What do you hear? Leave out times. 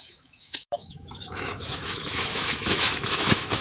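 Denim jeans being handled and turned over on a woven straw mat.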